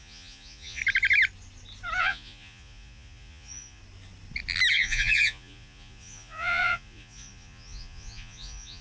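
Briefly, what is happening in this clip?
Rainbow lorikeets calling.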